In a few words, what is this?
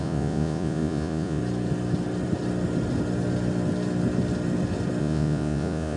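swamp cooler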